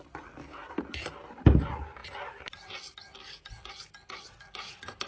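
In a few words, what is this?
spoon stirring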